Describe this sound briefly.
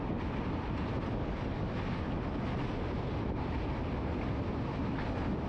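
Passenger train running at speed across a steel truss bridge, heard from inside the coach: a loud, steady rumble with wheel clatter over the rails.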